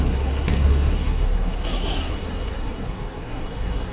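Low rumble of road traffic passing, loudest about a second in and then easing, with a brief high tone about two seconds in.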